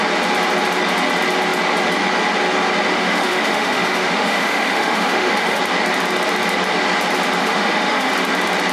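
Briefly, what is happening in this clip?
Motor-driven belt of a Van de Graaff generator running with a steady, even whine that has several overtones, with faint irregular ticks from high-voltage sparks jumping to a bare arm.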